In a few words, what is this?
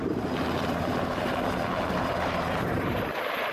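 helicopter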